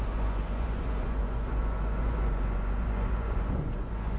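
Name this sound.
vehicle wind noise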